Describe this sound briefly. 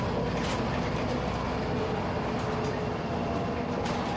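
Cabin sound of a Volvo 7000 city bus gathering speed from a stop: engine and transmission running under road noise, with whines that shift in pitch.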